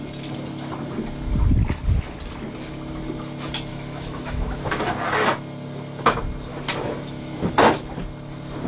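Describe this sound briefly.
Boat engine running with a steady hum, under scattered knocks and clattering of gear and handling at the rail as a big dentex is brought aboard.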